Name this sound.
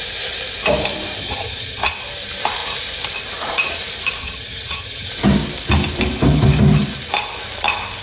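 frying oil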